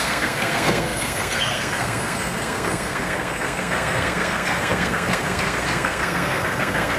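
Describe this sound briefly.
Automatic bag palletizer and its conveyors running: a steady mechanical rattle and hum.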